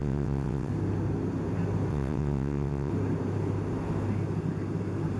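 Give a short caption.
Boat engine running steadily under way, a constant low hum with the rush of wake water and wind over it.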